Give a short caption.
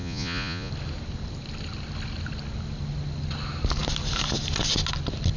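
Water sloshing against a kayak.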